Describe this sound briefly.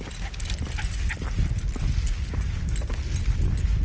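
A dog being walked on a leash along a concrete sidewalk.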